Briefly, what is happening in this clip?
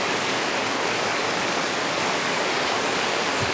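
Heavy rain falling, a steady dense hiss.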